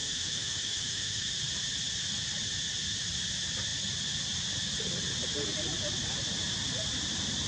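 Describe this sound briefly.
A steady, loud, high-pitched drone of insects chorusing without a break, with faint low sounds underneath.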